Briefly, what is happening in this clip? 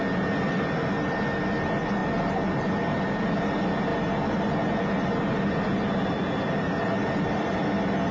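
Steady engine and rotor drone heard from inside a helicopter cabin.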